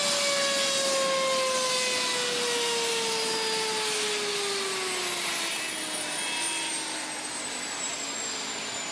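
A crashed helicopter's turbine engine winding down after the crash: a whining tone that falls slowly and steadily in pitch, with a high thin whine also falling above it and a rushing hiss underneath, slowly getting quieter.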